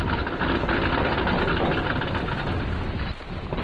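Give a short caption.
Heavy rain falling steadily over a low rumble, with a few sharp knocks.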